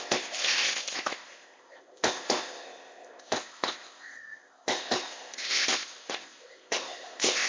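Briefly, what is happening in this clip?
Consumer fireworks going off.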